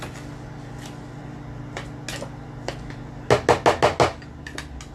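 Plastic spatula knocked against the rim of a plastic food-chopper bowl, about five sharp, quick taps some three and a half seconds in, with a few lighter clicks after.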